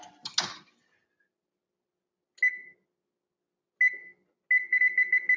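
Electric oven door shutting with a knock just after the start, then the oven's control-panel keypad beeping as it is pressed: one beep, another a second and a half later, then a quick run of beeps about four a second while a 10-minute timer is set.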